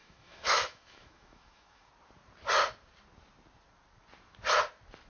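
A woman's sharp exhales through the mouth, three of them about two seconds apart, one for each knee tuck of a plank on a stability ball.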